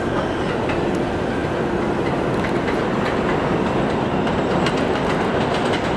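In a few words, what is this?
subway train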